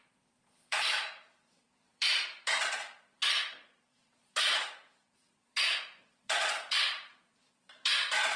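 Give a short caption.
Hand-held fighting sticks clacking against each other in a double-stick partner drill: about a dozen sharp cracks at an uneven pace, often two in quick succession, each fading out over a moment.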